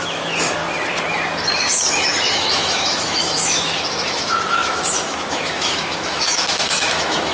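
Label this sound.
birds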